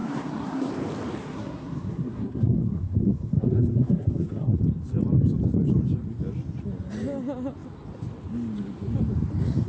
Soundscapes > Urban
car passing by